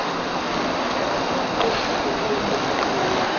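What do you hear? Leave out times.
Steady outdoor background noise for most of the time.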